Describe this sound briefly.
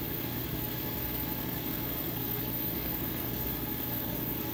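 LG Twin Wash Mini pedestal washing machine running: a steady motor hum with an even low throb and a few fixed whine tones.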